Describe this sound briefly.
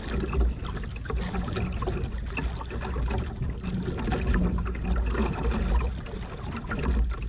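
Wind buffeting the microphone in uneven gusts, with waves slapping and splashing against the hull of a small outrigger canoe at sea.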